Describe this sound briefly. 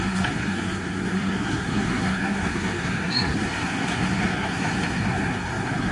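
HBXG crawler bulldozer's diesel engine running steadily while it pushes dirt.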